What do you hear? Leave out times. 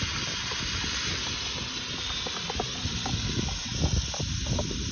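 Wet curry seasoning sizzling in hot oil in an iron pot over a wood fire, a steady hiss as it is poured in and stirred.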